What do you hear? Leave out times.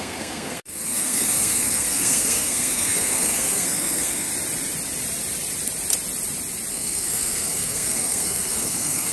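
Ocean surf breaking over boulders and a pebble shore.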